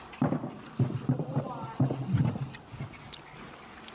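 A horse's hooves striking a low wooden bridge obstacle in an indoor arena: about four loud thumps in the first two and a half seconds as the horse steps across, then lighter footfalls.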